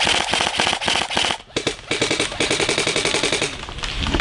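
Airsoft rifle firing rapid full-auto bursts, a fast even clatter of shots, with a brief break about one and a half seconds in and a lull near the end before firing resumes.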